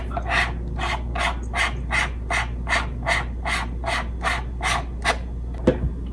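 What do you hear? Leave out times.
Hands working at a camera lens.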